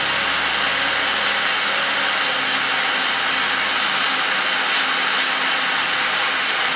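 Propane hand torch burning with a steady, even hiss while a brass rifle case is heated in its flame for annealing. A faint low hum comes and goes underneath.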